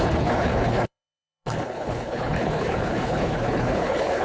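A Grumman light aircraft's piston engine and propeller running steadily. About a second in, the sound cuts off completely for about half a second, then the engine runs on.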